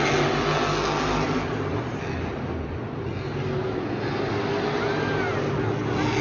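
Monster truck's supercharged V8 engine running loudly, getting louder near the end.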